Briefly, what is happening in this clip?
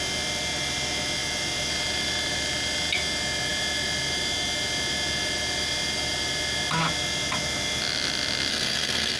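Quantum ProDrive LPS 270AT 3.5-inch hard drive spinning with a steady whine.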